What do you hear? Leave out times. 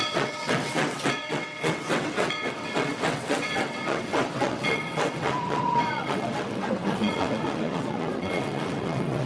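Steam locomotive working past at close range.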